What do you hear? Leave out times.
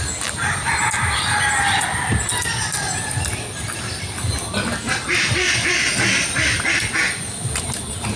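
Eating sounds of people eating with their hands: scattered lip smacks and chewing clicks. Bird-like calls are mixed in.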